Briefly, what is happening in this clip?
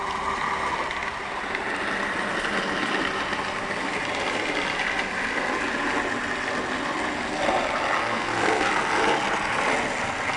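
N gauge model train running on the layout: a steady whirr of the small locomotive motor with the wheels rattling along the track.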